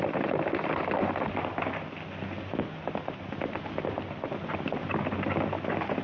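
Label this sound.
horse hooves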